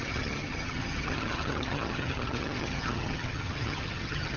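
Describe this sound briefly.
Mountain bike rolling fast over a dirt singletrack, heard from a camera riding along: steady wind rush on the microphone over the clatter and rattle of the bike on bumps.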